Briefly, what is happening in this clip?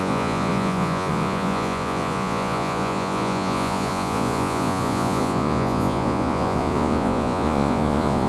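Scania K310iB coach's rear-mounted diesel engine running steadily at low speed as the bus creeps past at close range.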